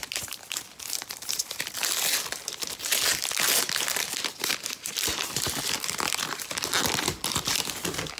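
Wrapper of a Megacracks football card pack crinkling and tearing as the pack is opened by hand, in irregular crackly bursts with a short lull near the end.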